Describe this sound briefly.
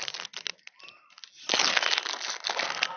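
Close crunching and rustling right at the microphone, in three bursts with quiet gaps, from a macaque perched on a person's shoulders, moving and handling food.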